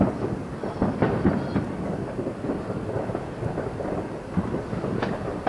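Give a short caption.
Distant fireworks.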